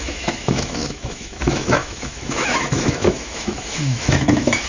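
Cardboard packaging scraping, rubbing and knocking as the inner tray of a box is worked out of the outer box: irregular short scratches and light knocks.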